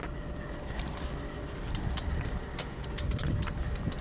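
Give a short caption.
Union Pacific GE diesel locomotive running with a steady low rumble.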